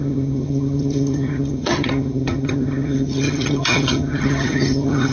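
Two light knocks about two seconds apart, as a plastic action figure is set down on a wooden table and a pencil is picked up, over a steady low hum.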